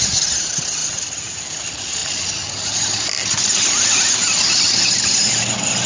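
Homemade electric RC crawler truck driving through dry leaves and onto grass: its electric motor and gears whine steadily, loudest about four seconds in, with leaves rustling under the tyres.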